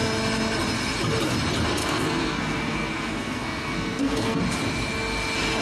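Nylon cable tie injection molding machine running with a steady drone, with clunks and knocks about a second in and again about four seconds in as the mold opens and closes in its cycle.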